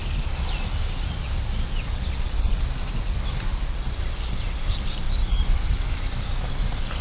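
Outdoor ambience: a low, uneven rumble of wind on the microphone, with a few faint bird chirps.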